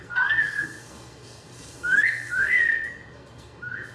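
Pet parrot whistling: a series of rising whistled notes that rise and then level off and hold. The two longest and loudest come back to back about two seconds in, with shorter ones at the start and near the end.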